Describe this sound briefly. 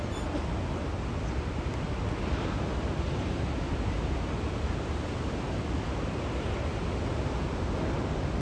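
Steady rush of ocean surf breaking, with wind rumbling on the microphone.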